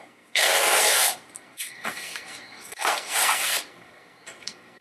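Paper and plastic packaging being handled, with two sharp rustling scrapes about half a second in and about three seconds in, and a few light clicks between them.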